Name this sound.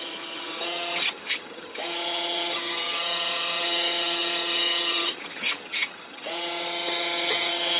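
power tool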